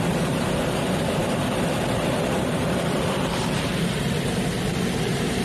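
Heavy rain pouring down in a thunderstorm, with gusting wind, as a steady, even rush without thunder or other distinct events.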